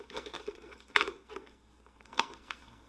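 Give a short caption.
Hard plastic clicks and knocks as a visor is worked onto a Simpson Speed Bandit helmet's side locking mechanism: about ten sharp clicks at irregular intervals.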